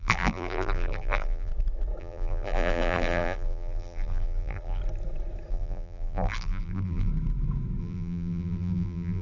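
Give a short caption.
Sport-fishing boat's engine running with water sloshing and splashing against the hull close to the microphone.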